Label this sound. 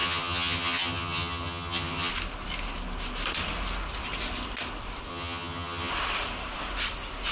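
food handling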